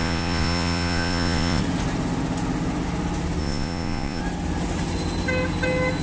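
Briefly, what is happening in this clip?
Roadside traffic.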